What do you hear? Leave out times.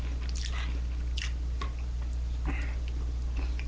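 A person chewing a mouthful of crunchy Reese's Puffs cereal, close to the microphone, with scattered crunches and a few sharper clicks over a steady low hum.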